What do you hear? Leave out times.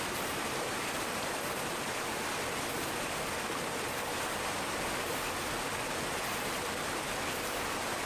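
Steady rushing, water-like noise with a faint high whine, unchanging throughout.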